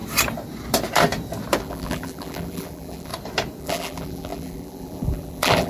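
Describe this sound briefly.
Irregular plastic clicks, knocks and rattles as the plastic housing and lid of a Panasonic IH rice cooker are handled and pressed back together.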